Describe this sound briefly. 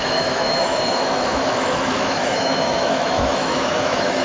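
Bissell Pet Hair Eraser corded handheld vacuum running steadily as it is worked over a carpet: an even rush of air with a thin high motor whine on top.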